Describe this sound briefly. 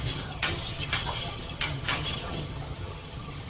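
Chalk writing on a blackboard.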